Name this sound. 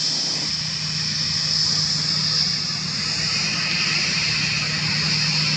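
jet engine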